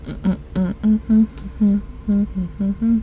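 A woman humming a tune with her mouth closed, in a quick run of short notes. A single sharp click near the end.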